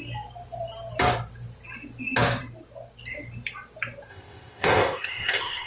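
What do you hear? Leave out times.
A meat cleaver chopping through a raw chicken onto a cutting board.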